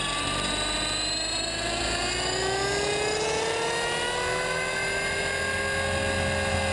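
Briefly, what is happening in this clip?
A 500-size RC helicopter's motor and rotor, heard from a camera on the airframe.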